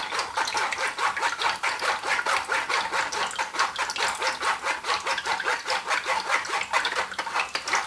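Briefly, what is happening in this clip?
Beetroot pulp being worked with a spoon against a stainless-steel mesh sieve, a continuous wet scraping and squelching that flickers rapidly in level, with beetroot juice trickling through into a plastic jug below.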